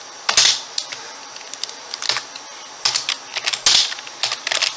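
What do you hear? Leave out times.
Typing on an RGB-backlit computer keyboard: irregular runs of sharp key clicks with short pauses between them, some strokes much louder than the rest.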